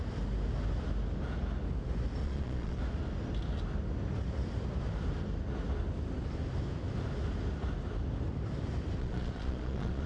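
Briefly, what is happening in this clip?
CSX passenger train rolling past on a trestle bridge: the wheels and cars give a steady rumble and clatter.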